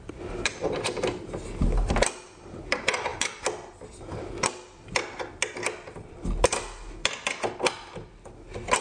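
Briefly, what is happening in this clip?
Irregular metal clicks and knocks from a steel articulating TV wall mount bracket being handled as the last side of the TV is locked onto it.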